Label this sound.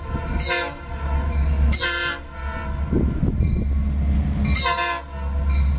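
train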